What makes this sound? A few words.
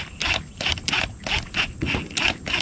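fishing reel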